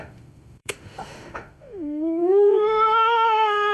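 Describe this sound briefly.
Toddler crying.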